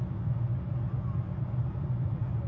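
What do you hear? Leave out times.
Steady low rumble with faint, scattered chirps above it.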